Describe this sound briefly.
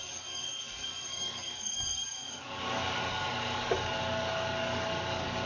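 Meat bandsaw running with a steady motor hum and a high blade whine as lamb rack is fed through the blade.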